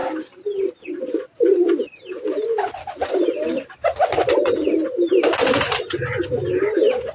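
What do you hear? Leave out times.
A flock of domestic pigeons cooing continuously, many voices overlapping into a steady low murmur, with scattered sharp clicks and rustles.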